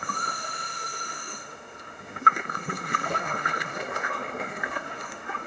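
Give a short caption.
Scuba diver breathing underwater through a regulator: a short hiss of inhalation through the demand valve.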